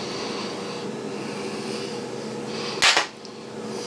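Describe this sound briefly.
Handling noise from a computer motherboard being moved about on a wooden desk: a few light clicks and taps.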